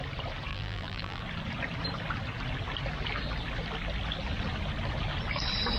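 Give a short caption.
Shallow creek water trickling faintly and steadily.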